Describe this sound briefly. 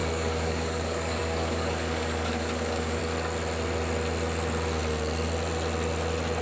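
John Deere 1025R compact tractor's three-cylinder diesel running steadily under load, driving a rear rotary tiller through the PTO in hard clay soil.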